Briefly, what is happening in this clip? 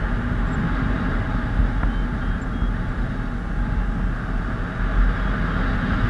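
Steady wind rushing over the microphone of a helmet-mounted action camera in paraglider flight, a constant low roar.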